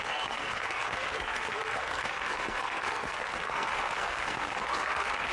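Live concert audience applauding, with a few whistles over the clapping.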